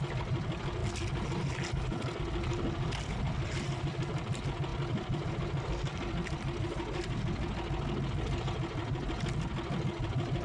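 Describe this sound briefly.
Small outrigger boat's engine running steadily at low speed, under wind and sea noise.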